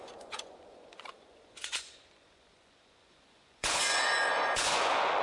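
The echo of a rifle shot fades out, then a few small metallic clicks of the pistol being drawn and its slide racked. Then two .45 ACP pistol shots from a Sig P220 about a second apart, the first followed by a metallic ring.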